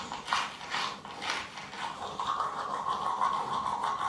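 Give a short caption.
Manual toothbrush scrubbing teeth close to the microphone.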